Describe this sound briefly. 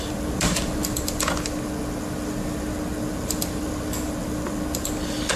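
Computer keyboard keys and mouse clicks tapping at irregular intervals.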